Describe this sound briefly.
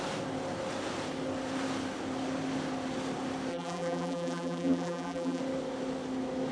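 Glacier Bay 3480 Ocean Runner power catamaran running at speed on its outboard motors.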